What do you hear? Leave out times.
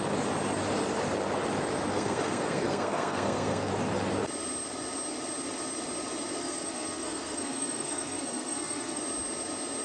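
AH-1Z Viper attack helicopters running on the ground: a steady turbine whine over the rush of the turning rotors.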